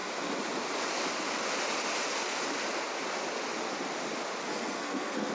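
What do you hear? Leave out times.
Heavy sea surf breaking and washing over rocks.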